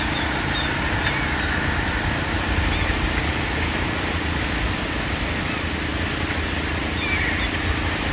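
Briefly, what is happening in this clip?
Outdoor dawn ambience: a steady low rumble and hiss.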